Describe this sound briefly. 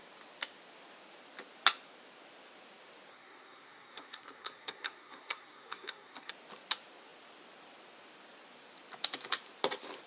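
Calculator keys being pressed to add up totals: short, sharp clicks in irregular runs with pauses between, over near silence.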